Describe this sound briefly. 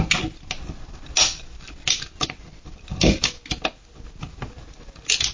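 Knife blade scraping and carving shavings off a wax pillar candle in irregular strokes, with a few sharp clicks among them.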